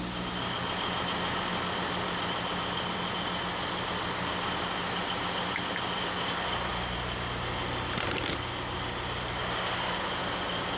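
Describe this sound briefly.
Heavy diesel truck engine idling steadily.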